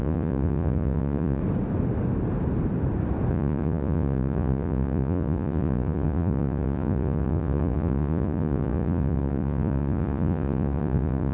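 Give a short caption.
Steady wind rushing over the microphone of a camera riding on a moving bicycle, an even, unbroken noise from riding at speed.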